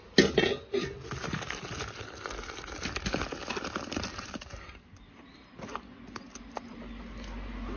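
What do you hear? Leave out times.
Wet cooking sounds from a pot of thick ripe-persimmon mash: bubbling and sloshing as it boils, and dripping and scraping as it is pressed through a mesh sieve and stirred with a wooden spoon.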